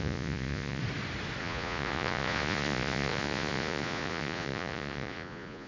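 Arena crowd noise during a volleyball rally: a steady roar of many voices that swells slightly, then fades out near the end.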